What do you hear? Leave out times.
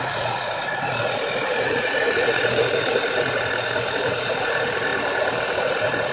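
Volkswagen 2.0 TSI turbocharged direct-injection four-cylinder idling fast and rough just after a cold start, with a cold-start misfire that the mechanic suspects comes from carbon build-up on the intake valves.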